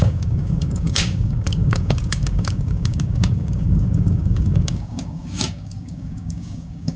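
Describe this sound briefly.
Wood fire crackling and popping in the firebox of a traditional Korean underfloor-heating stove (agungi).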